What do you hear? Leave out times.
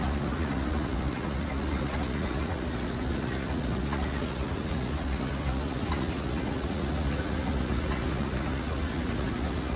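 Fuel dispenser running while it pumps petrol into a car, a steady even noise that does not change.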